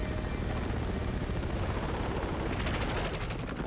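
Military helicopter rotors beating with a deep, pulsing rumble. Near the end a fast rattle of sharp clicks rises over it.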